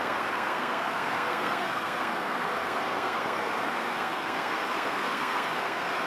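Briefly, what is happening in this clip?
Heavy downpour of rain: a loud, steady hiss that does not let up.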